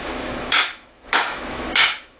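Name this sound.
spokeshave and mallet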